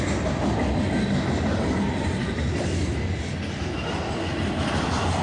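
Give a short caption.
Freight train's boxcars rolling past close by: steady rumble of steel wheels on rail, with wheels clacking over the rail joints.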